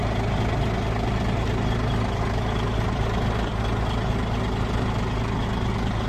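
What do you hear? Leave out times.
DAF XF95 truck's straight-six diesel idling steadily, heard close up beside the chassis, left running so its compressor can build air pressure while the frozen air system is not pumping.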